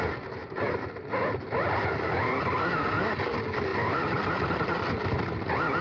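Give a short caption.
Onboard sound of a Serpent SDX4 4wd electric RC buggy racing: its brushless motor whines up and down with the throttle over steady drivetrain and tyre noise.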